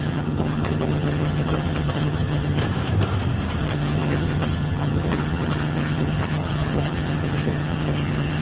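Passenger train coaches rolling along the track at low speed, heard from aboard the moving train: a steady rumble of wheels on rails with frequent short clicks and clatter.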